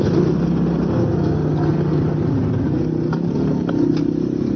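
Honda Vario scooter's engine idling steadily at low revs, with a few faint clicks.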